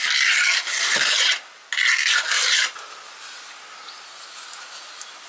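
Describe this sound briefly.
Steel trowel scraping and packing mortar into the gaps of a rubble-stone wall, in quick repeated strokes broken by short pauses.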